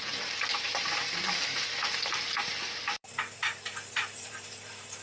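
Chopped onion sizzling in hot oil in a frying pan, stirred with wooden chopsticks that click sharply against the pan many times. About two and a half seconds in, the sizzle turns quieter, with a few more clicks.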